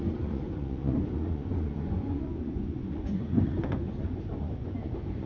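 Running noise inside the motor car of a JR Kyushu 103 series 1500-subseries electric train: a steady low rumble and hum of the resistance-controlled MT55 traction motors and wheels on the rails. A few sharp clicks of the wheels over rail joints come at the start and around three to four seconds in.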